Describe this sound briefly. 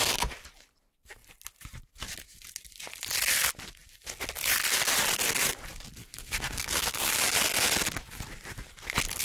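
Hook-and-loop (Velcro) fastener, a blue hook strip on red loop fabric, peeled apart over and over close to the microphone.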